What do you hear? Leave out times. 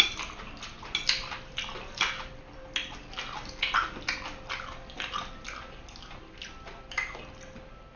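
Close-up eating sounds: a fork and clam shells clicking against a plate, with wet mouth sounds.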